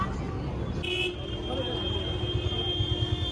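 A vehicle horn gives one long, steady honk, starting about a second in and held for nearly three seconds, over the noise of a busy street crowd and traffic.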